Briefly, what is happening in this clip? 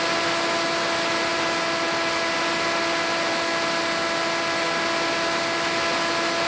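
Electric motor and pusher propeller of an FX-61 flying wing running in flight, heard from the plane's own camera: a steady whine over a hiss.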